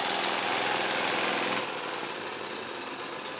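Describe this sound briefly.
A mini-bike's small single-cylinder engine running.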